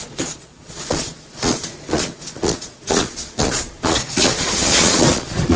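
Footsteps on a concrete floor, a string of soft irregular taps, then a denser rustle near the end as the heavy wet rug's fabric is gripped and shifted.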